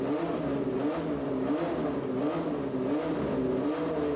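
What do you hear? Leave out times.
Ford Cosworth DFV 3.0-litre V8 of a Tyrrell P34 running at a fast idle during warm-up, its pitch rising and falling in a steady rhythm as the throttle is worked.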